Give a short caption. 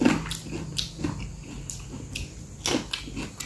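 Close-up eating sounds: chewing and biting.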